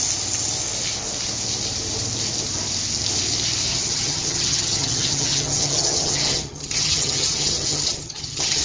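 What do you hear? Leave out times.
Garden hose spraying a steady stream of water onto a rug and tiled paving, a continuous hiss and spatter with a few brief breaks.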